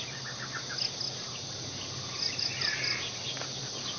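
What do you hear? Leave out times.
Steady high insect drone.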